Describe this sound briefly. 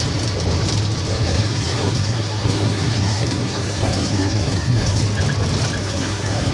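Heavy mining haul truck running on the move: a loud, steady low engine and drivetrain rumble.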